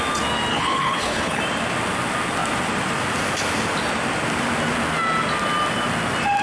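Steady rushing background noise with a few short, faint high chirps.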